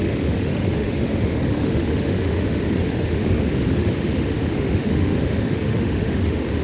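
Steady rush of a river's current running over shallow riffles.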